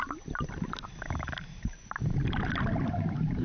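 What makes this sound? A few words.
water bubbles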